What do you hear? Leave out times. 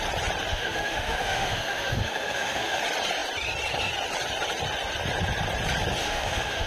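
Toy RC dinosaur monster truck driving on asphalt: its small electric drive motor and gears whir steadily along with tyre noise on the road.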